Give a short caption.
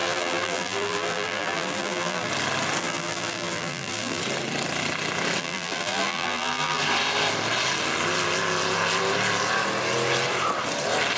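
Several demolition derby trucks' engines revving hard and unevenly, their pitch repeatedly rising and falling as they ram and push one another in a dirt arena.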